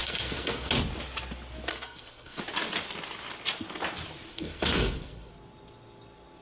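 A door slams shut about four and a half seconds in, the loudest sound here, with a short ring-out after it. Before that there is a sharp click about half a second in and a few light knocks.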